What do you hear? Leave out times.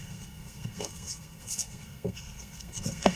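Paper towel rubbing and scrubbing across a plastic-coated craft mat under gloved hands, a faint scratchy wiping. A few light taps and knocks come in between.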